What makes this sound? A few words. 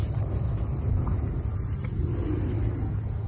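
insects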